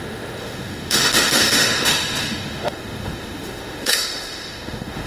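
Airsoft gunfire: a clattering run of quick sharp cracks and hits about a second in, then a single sharp, loud shot about four seconds in.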